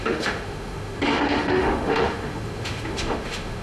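Kitchen handling clatter: a small enamel pot is set down on a gas stove's metal grate, with a few light taps, then a cluster of knocks and clatter about a second in.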